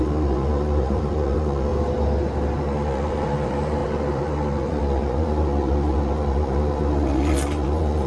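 Bobcat 337 mini excavator's diesel engine running steadily, heard from inside the cab, with a steady hydraulic whine and a second, lower whine that comes and goes as the boom and bucket are worked. A short scraping noise comes near the end.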